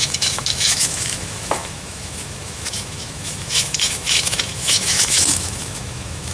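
Small metal retainer clips scraping and clicking as they are worked off the threaded wheel studs of a rear brake drum, in two bursts of short, sharp scrapes.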